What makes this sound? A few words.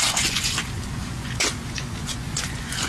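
fire crackling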